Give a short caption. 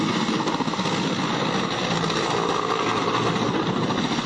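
A steady, loud running engine with a fast, even pulsing.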